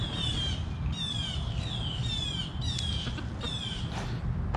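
A songbird calling over and over: short, clear down-slurred notes, about two a second, with a single sharp click about three seconds in.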